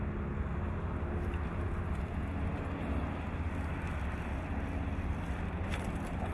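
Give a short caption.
Steady low outdoor background rumble with a few sharp clicks and knocks from a bicycle being handled.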